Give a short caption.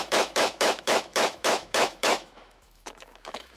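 Semi-automatic pistol fired in a fast string of about eighteen shots, the shots coming quicker as it goes.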